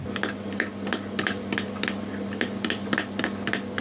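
A thin skewer pricking holes all over a baked sponge cake in its tin, with a short, sharp click at each prick, about three a second. A steady low hum runs underneath.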